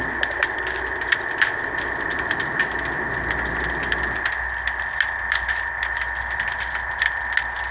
arriving of the tourist boat captured underwater